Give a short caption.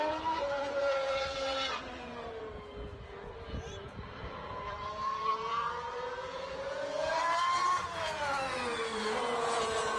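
Formula One cars' 1.6-litre turbocharged V6 hybrid engines running on track, the engine note climbing as a car accelerates and sliding down as it slows.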